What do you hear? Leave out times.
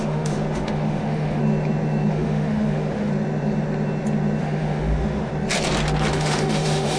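Induction hob humming steadily as it heats the mash, with a paddle stirring malt into the water.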